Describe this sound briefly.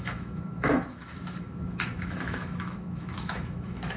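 Ultra quiet oil-free air compressor running with a low, steady hum, while small metal fittings are handled with scattered clinks and knocks.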